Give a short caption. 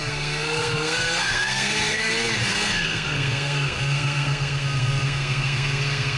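Snowmobile engine running under way, heard from the rider's seat.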